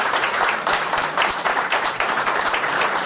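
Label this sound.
audience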